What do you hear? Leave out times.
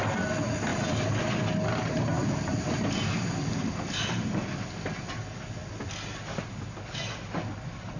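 Caledonian Railway No.419, a 0-4-4 tank steam locomotive, passing under way: regular exhaust chuffs over a steady hiss of steam.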